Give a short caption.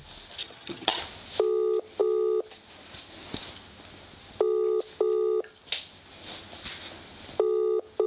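Telephone ringback tone played over a phone's speaker on an outgoing call.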